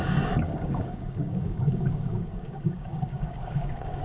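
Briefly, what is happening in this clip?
Muffled underwater sound around a hookah diver.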